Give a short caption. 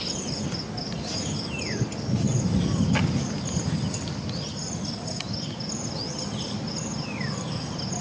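Insects chirping in a steady, high-pitched pulsing rhythm, with a few faint short falling calls.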